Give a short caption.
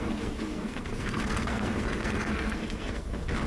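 Wind rushing over a helmet-mounted GoPro's microphone and mountain bike tyres rumbling along a dirt trail at speed, with a few sharp knocks from the bike.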